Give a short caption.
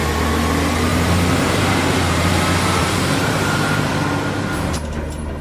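Vehicle engine sounds, added as effects.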